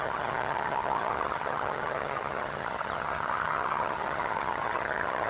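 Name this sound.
train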